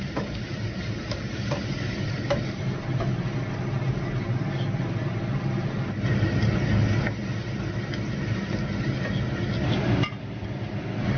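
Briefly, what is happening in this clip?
Food frying in a wok, with sizzling oil and a wooden spatula stirring chunks of luffa, over a steady low hum.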